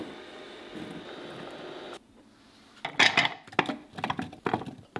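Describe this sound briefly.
Kitchen work sounds: utensil clicks and knocks.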